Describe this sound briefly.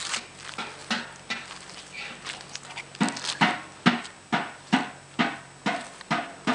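Footsteps of a person walking across grass and dry ground.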